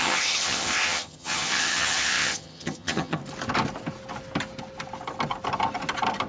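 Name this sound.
hose spray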